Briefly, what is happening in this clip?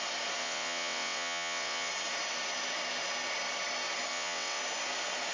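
Electric meat grinder's motor running steadily under load, pushing forcemeat through the sausage-stuffing nozzle into a collagen casing. A loud, even whirring hum with no let-up.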